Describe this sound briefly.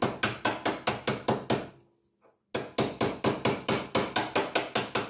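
Hammer tapping on a socket to drive a milling machine's quill return clock spring into its housing.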